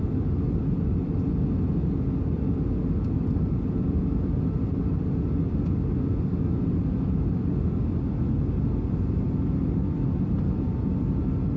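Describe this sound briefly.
Steady cabin roar of a British Airways Airbus A319 in flight, heard from a window seat over the wing: engine and airflow noise, heaviest in the low end, with faint steady hum tones that fade in and out.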